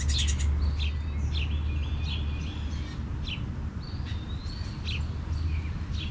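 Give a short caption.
Wild songbirds calling and singing in many short, high phrases, over a steady low hum.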